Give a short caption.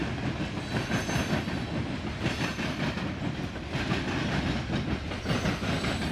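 Loaded coal hopper cars of a freight train rolling past at close range: a steady heavy rumble with the wheels clacking over rail joints in a repeating clickety-clack.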